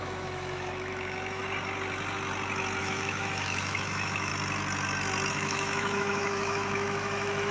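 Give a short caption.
New Holland Dabang tractor's diesel engine running steadily under load as it pulls a laser land leveler through dry soil.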